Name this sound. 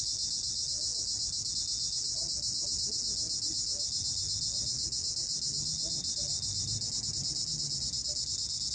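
insects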